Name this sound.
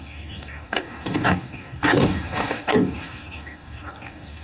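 truck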